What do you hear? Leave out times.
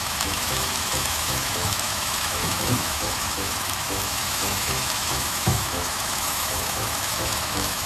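Chicken pieces frying in hot oil and sauce in a wok, a steady sizzle with the liquid bubbling around the meat.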